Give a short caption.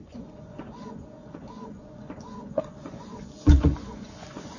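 Epson EcoTank ET-2720 inkjet printer printing.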